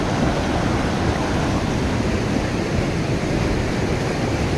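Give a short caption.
Fast, shallow mountain river rushing over boulders and through white-water rapids: a steady, unbroken rush of water.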